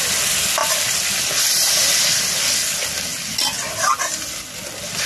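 Spice paste sizzling in hot oil in a metal karai just after a splash of water, while a steel spatula stirs it, with sharp scrapes of the spatula on the pan about half a second in and near three and a half seconds in. This is the masala being sautéed (koshano) down before the fish goes in.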